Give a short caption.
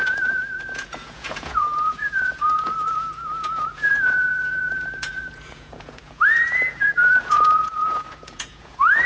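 A man whistling a slow tune in held notes with a slight vibrato, some notes swooping up into pitch. A few sharp clicks and rustles come in between.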